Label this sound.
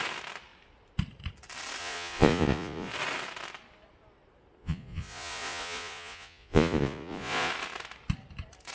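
firework cake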